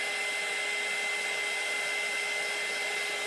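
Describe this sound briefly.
Handheld craft heat tool running steadily, a constant fan whir with a steady hum, as it blows hot air to dry marker ink on a canvas.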